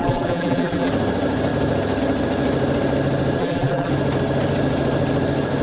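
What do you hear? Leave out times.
Electric sewing machine starting up and running at a steady speed, stitching a row of its set stitch pattern through water-soluble film and fabric offcuts.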